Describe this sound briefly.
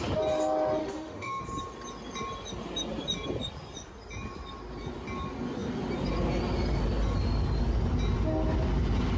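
A Coaster commuter train passing close by, its wheels rolling over the rails.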